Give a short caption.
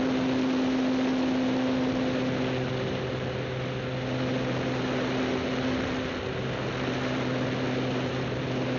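Electric motor and propeller of an Apprentice S 15e model airplane, heard from right on its wing.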